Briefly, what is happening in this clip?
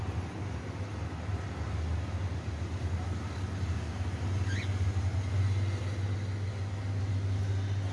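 A steady low rumble throughout.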